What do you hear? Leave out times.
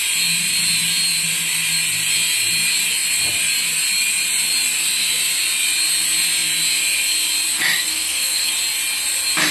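Small toy RC helicopter's electric rotor motors whining steadily, the pitch gliding up and down now and then.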